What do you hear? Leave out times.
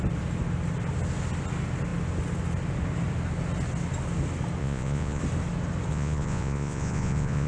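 Long-tail boat's engine running steadily under way, heard from on board, with wind and water rushing past.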